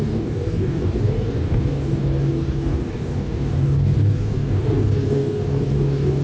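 Steady low rumble of background noise in a large hall, with a faint low hum running through it.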